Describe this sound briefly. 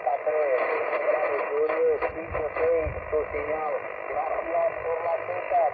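A distant station's voice reply received over shortwave and played through a portable transceiver's speaker. It sounds narrow and tinny over steady static with a faint whistle. The heavy interference noise is blamed by the operator on a high-voltage power line below the summit.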